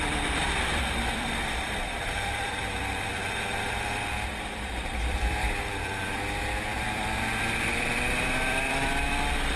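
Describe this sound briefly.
Racing kart's engine heard onboard, its pitch sweeping up and down over and over as it accelerates and lifts through the corners.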